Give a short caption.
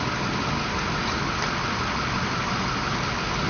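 Steady hiss of heavy rain from a summer thunderstorm.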